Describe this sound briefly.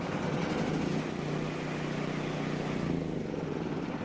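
Westinghouse WGen9500DF generator's engine firing right up on its electric starter.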